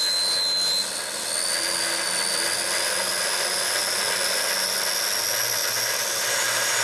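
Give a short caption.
Kyosho Mini-Z F1's PN 50T electric motor, fitted with an SI4562DY MOSFET upgrade, running its wheels on a speed checker's rollers. A few short throttle bursts and brief beeps come first.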